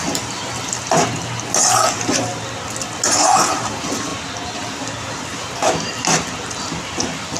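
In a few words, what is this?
spoon and pot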